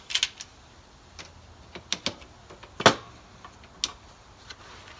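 Clear plastic table-saw blade guard being fitted onto its mount: a few sharp clicks and knocks of plastic and metal parts, the loudest about three seconds in.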